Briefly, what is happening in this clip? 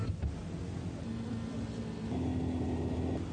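Electric seat motors in the rear seat of an Audi A8L humming steadily as the seat is power-adjusted into a reclined position.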